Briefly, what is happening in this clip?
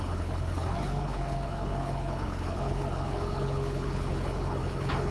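Bobcat skid-steer loader's engine running steadily while it carries a log in on its forks and sets it down, with a thin steady whine above the engine note; the engine note shifts a few times as the machine works.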